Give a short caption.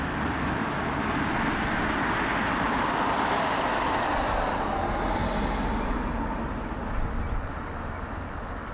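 Road traffic: a steady hiss of vehicles passing.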